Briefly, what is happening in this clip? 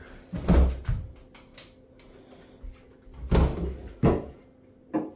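Kitchen cupboard and appliance doors being opened and shut during a hurried search: a series of separate knocks and thumps.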